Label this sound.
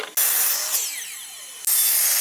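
planer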